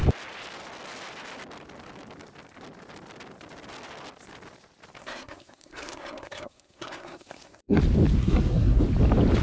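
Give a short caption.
Wind rumbling on the microphone in strong gusts.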